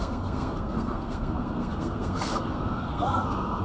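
Steady low rumble of city street ambience and distant traffic, with a brief tick about halfway through and a faint snatch of passers-by's voices near the end.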